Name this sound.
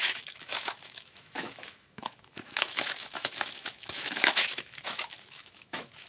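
plastic packaging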